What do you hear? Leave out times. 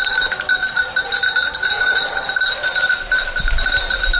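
Bells on the collars of petit basset griffon vendéen hounds ringing steadily as the dogs hunt through the cover. The hounds give tongue now and then, and a few low thumps are heard.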